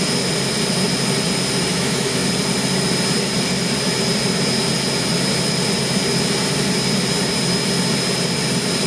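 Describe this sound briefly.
Turbomeca gas-turbine engine running steadily on a ground-run stand: a loud, even turbine noise with steady high-pitched whines.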